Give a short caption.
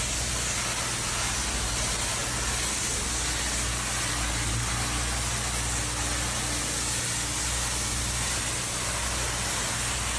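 Closed-cell spray foam gun spraying foam onto a wall in long passes: a steady, continuous hiss, with a low hum underneath.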